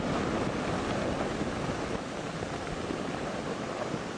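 Snow and ice avalanche pouring down a rock wall: a continuous loud rushing noise that eases a little near the end.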